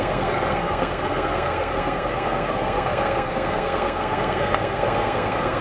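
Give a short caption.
AAV7 amphibious assault vehicle swimming at sea: a steady diesel engine and drive drone mixed with rushing water. The tone shifts abruptly a few times.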